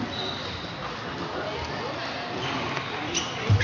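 Table tennis balls clicking off bats and tables, from this rally and the many tables around it, over a constant murmur of voices in a large hall. Near the end come a few sharper clicks and a heavier low thump.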